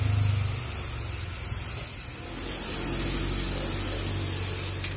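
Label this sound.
spray can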